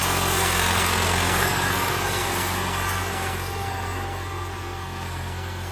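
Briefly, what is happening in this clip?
Massey Ferguson 260 Turbo tractor's turbocharged three-cylinder diesel engine running steadily under load while pulling a tine cultivator through the soil, a constant low drone.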